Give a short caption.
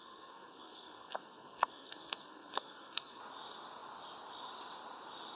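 Small birds at a clear plastic water tray: sharp taps and clicks of feet and beaks on the plastic.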